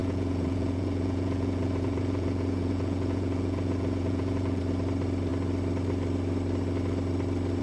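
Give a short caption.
Toy Miele and Bosch washing machines running through a wash cycle, their small electric drum motors giving a steady, unchanging hum.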